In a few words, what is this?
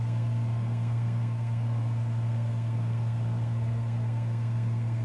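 aircraft engine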